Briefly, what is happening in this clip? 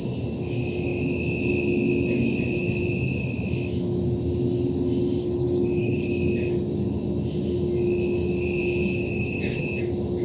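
Insects chirping in a steady high-pitched chorus.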